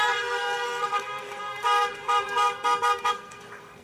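Many car horns honking together as applause. A held chorus of horns dies away in the first moments, followed by a scattering of short toots.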